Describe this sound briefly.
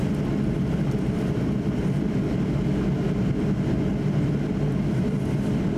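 Cabin noise inside a Boeing 737-800 taxiing: the steady, deep drone of its CFM56 turbofan engines at taxi thrust.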